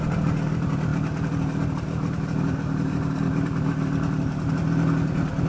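Small boat's outboard motor running steadily at low speed.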